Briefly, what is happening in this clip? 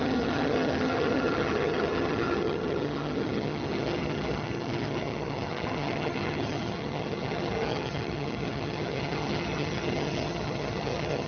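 An EF81 electric locomotive hauling a container freight train past, with a continuous rumble of wheels on the rails.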